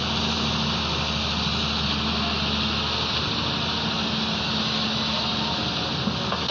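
Heavy diesel engines running steadily, from a Doosan excavator at work loading sand into a UD dump truck. The low hum drops a little about three seconds in.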